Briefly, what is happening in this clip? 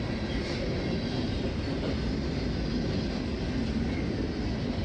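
CN covered hopper grain cars rolling past close by: a steady rumble of steel wheels on rail, with the wheels clicking over the rail joints and a faint high wheel squeal.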